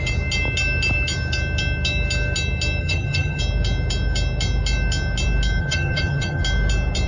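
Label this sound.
diesel locomotive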